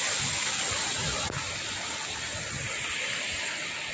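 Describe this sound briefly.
Steady rushing hiss of a high waterfall plunging into a gorge, heard from the cliff top, with a few faint clicks.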